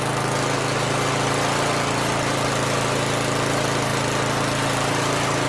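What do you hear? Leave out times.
Briggs & Stratton single-cylinder engine on a Craftsman tiller running at a steady, even speed.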